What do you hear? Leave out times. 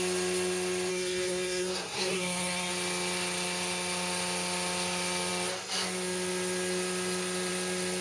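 Belt-drive IH RF-45 CNC milling machine face milling a thick plate with a 5/8-inch two-flute carbide end mill at about 6,000 rpm and close to 100 inches per minute feed.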